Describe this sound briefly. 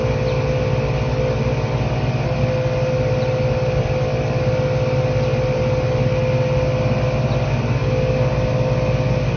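Twin-cylinder ARB onboard air compressor running steadily as it pumps up an aired-down tire.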